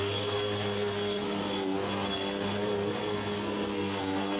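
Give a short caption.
Upright vacuum cleaner running steadily on carpet: a constant motor drone with a high, steady whine over it.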